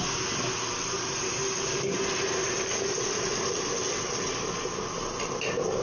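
Chicken in tomato-paste sauce sizzling in an aluminium pressure-cooker pot as water is poured in from a kettle and stirred with a wooden spoon, with a light knock about one and a half seconds in.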